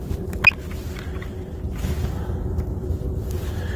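A single short, high beep about two-thirds of a second in, from the DJI Mavic Air's remote controller as its flight-mode switch is flipped to Sport mode, over a faint steady hum.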